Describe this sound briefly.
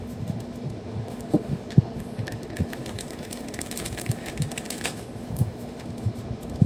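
Screwdriver driving screws into the plastic handle housing of a string trimmer: a run of small, irregular clicks and taps.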